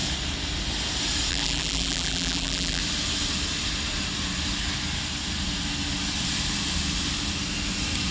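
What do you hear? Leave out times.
Steady background hiss with a low hum underneath, unchanging throughout, with no distinct events.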